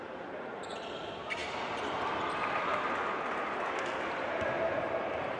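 Basketball game in an arena hall: steady chatter of voices, one sharp knock about one and a half seconds in, then the ball bouncing on the hardwood as play moves up the court.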